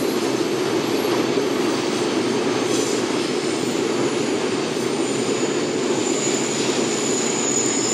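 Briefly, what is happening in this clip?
Long freight train of red wagons running past below, a steady rumble of wheels on rail.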